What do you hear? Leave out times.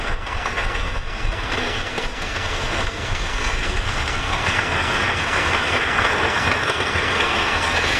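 Double-stack intermodal well cars of a long freight train rolling past: a steady rumble of steel wheels on the rails with dense rapid clicking.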